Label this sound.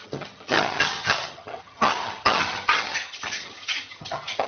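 power tool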